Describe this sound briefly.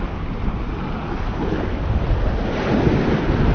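Waves washing onto a sandy beach, with wind buffeting the microphone in a steady low rumble and the wash swelling now and then.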